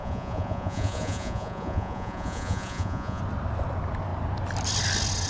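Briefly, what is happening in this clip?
Boat motor running at a steady low hum, with four short bursts of hiss over it.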